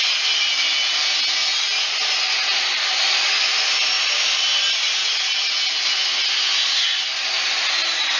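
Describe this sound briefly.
Angle grinder cutting through expanded metal mesh made of quarter-inch rod.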